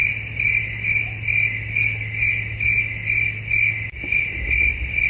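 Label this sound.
cricket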